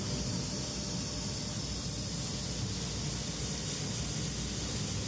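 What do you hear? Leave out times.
Graintec seed cleaner running steadily, its electric-driven auger pushing phacelia seed through a perforated sieve tube.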